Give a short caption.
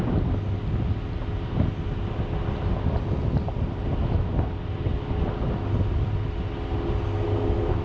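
Jeep driving over a rough gravel desert trail: the engine runs steadily under the low rumble of wind on the microphone, with scattered knocks and rattles as the vehicle goes over stones and bumps.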